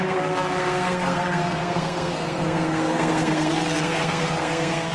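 Compact race car engines running at speed around the track, a steady drone whose pitch drifts slightly up and down.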